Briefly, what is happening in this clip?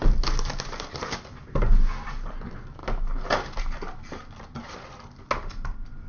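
Hands opening a cardboard trading-card blaster box and pulling out its packs.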